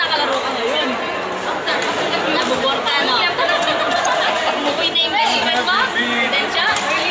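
Overlapping chatter of many voices echoing in a large sports hall, with a few sharp clicks; the loudest comes about five seconds in.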